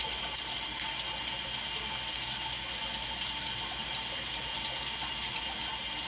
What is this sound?
Sound effects > Other mechanisms, engines, machines
The sound is recorded on a street, and water is running from a tap